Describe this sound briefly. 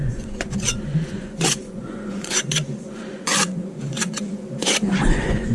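Steel bricklaying trowel scraping and tapping on concrete blocks and mortar, with a run of irregular sharp taps and scrapes.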